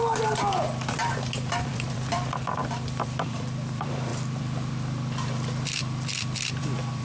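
A short cry falling in pitch at the start, then scattered clicks and knocks as the reenactors' horses and riders move off. A few camera shutter clicks come near the end, over a steady low hum.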